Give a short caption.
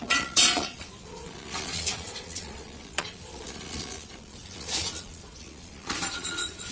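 Hands rummaging among clothes hung on a rail: scattered light clinks and knocks with cloth rustling.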